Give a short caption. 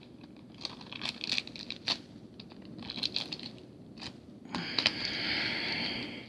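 Model-airplane packaging being handled.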